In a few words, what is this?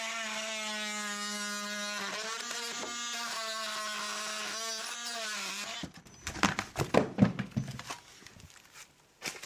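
oscillating multi-tool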